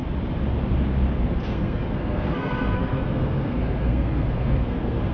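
Detroit People Mover train on its elevated guideway: a steady low rumble, with a faint whine coming in about two and a half seconds in.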